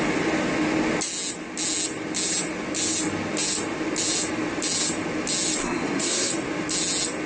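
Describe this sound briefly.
Caldwell TIG 250 GP inverter welder switched on and idling, its cooling fan giving a steady hum with a faint tone.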